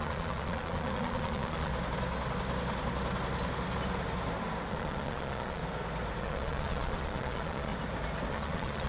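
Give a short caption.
Shantui SD22 crawler bulldozer's diesel engine running steadily under load as the dozer pushes dirt.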